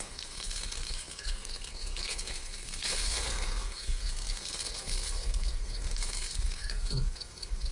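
African elephant browsing in a thorny acacia bush: branches rustling and cracking as its trunk pulls and strips them, in irregular sharp snaps, the loudest about three seconds in. A high insect call ticks evenly, about four times a second, throughout.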